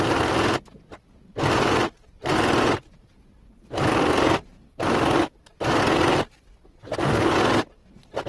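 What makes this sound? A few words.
sewing machine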